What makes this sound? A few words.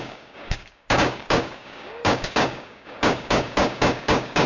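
rifle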